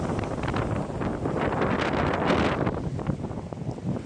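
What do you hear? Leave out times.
Storm wind buffeting the microphone over rough sea surf breaking against breakwater rocks.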